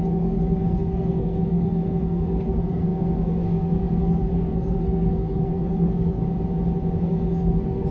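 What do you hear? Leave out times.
Steady cabin drone of an Airbus A320-214 taxiing with its CFM56-5B engines at idle: a low hum with a few held tones that does not change.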